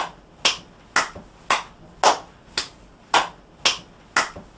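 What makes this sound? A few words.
clapping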